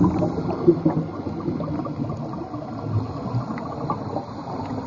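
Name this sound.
scuba bubbles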